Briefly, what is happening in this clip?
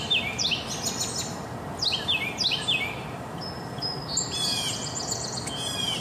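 Small songbirds calling around a backyard seed feeder.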